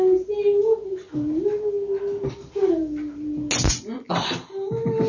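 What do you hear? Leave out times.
A person humming a slow, wordless tune of long held notes that step up and down between a few pitches.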